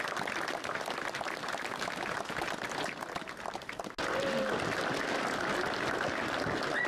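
Crowd applauding and clapping at the end of a speech. The applause drops out for an instant about three and a half seconds in, then goes on, with a few short whistle-like calls near the end.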